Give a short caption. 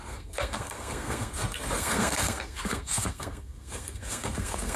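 Paper and packing material rustling and crinkling as items are lifted out of a cardboard box.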